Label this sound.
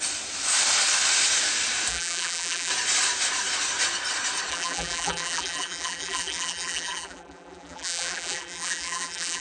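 sizzling roux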